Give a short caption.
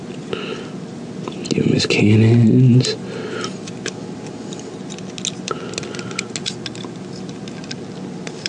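Small hard plastic toy parts clicking and scraping as they are handled and pressed onto a small action figure.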